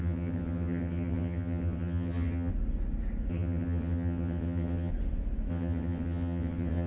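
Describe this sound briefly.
A boat's engine running steadily, heard from on board as a loud low rumble with a faint steady hum.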